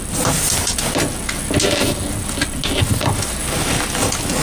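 Scattered light clicks and, near the end, a short soft rustle: a pipe cleaner being worked through deco mesh on a wreath frame.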